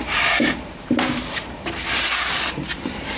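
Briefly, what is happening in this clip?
Bare feet stepping and sliding in a layer of flour: a few soft thuds of footfalls.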